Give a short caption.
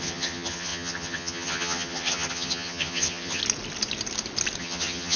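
Water pouring in a thin stream onto a perforated DELTA-MS 20 dimpled drainage mat in a test tray, splashing and draining through the perforations into a tank below.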